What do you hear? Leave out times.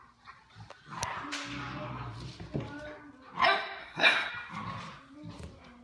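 A puppy and an older dog playing, with scattered barks and yips.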